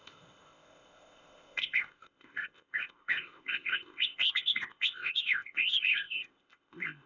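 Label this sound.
bird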